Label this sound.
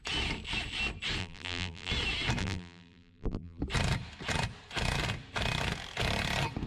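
impact wrench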